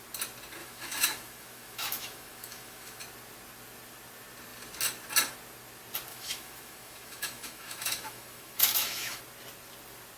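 Small steel T-slot nuts clicking and clinking as they are picked from a pile on a wooden table and slid into the slot of an aluminium extrusion. Scattered sharp clicks, the loudest about eight and a half seconds in.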